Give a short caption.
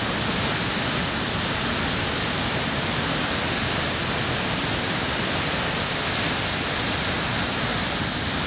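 Heavy storm surf breaking and churning over a rocky shore: a loud, steady roar of whitewater with no separate crashes standing out.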